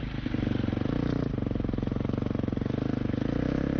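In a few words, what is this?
motorcycle engine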